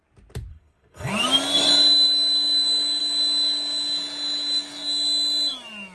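Parkside PKA 20-LI A1 cordless 20 V pump running in its air-blowing (inflating) mode. A click of the switch, then the fan motor spins up within a fraction of a second and runs steadily with a whine for about four and a half seconds. It is then switched off and winds down with a falling pitch.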